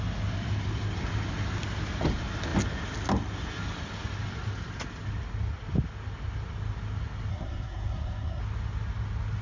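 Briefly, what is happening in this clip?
A steady low machine hum.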